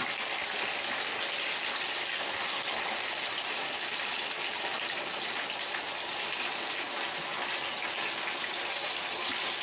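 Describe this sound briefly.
Flour-coated Banga Mary fish deep-frying in a pan of hot oil.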